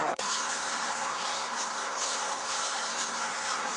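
Steady, low outdoor hiss with faint rustles. A louder rushing noise cuts off abruptly in the first half-second.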